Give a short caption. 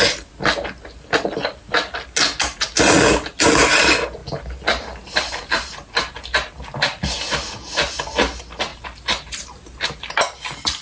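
Close-up eating sounds of gomtang with noodles: wet chewing clicks and noodle slurps.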